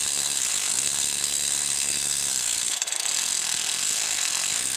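Impact gun hammering steadily as it drives the center bolt of a three-jaw puller, drawing the crank pulley (harmonic balancer) off a GM 3.5 L LX5 V6. It falters for a moment about three seconds in, then carries on.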